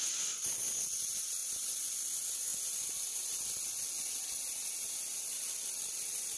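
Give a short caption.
Band sawmill running, its blade cutting teak with a steady high-pitched squeal.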